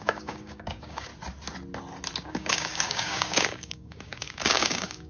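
A thin printed plastic blind-box bag and the cardboard box crinkling and rustling as they are handled, in irregular crackly bursts. The bursts are densest around the middle and again about four and a half seconds in.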